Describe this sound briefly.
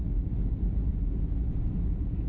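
Steady cabin noise of a Boeing 737 on final approach, heard from a window seat by the wing: a low, even rush of airflow and engine noise.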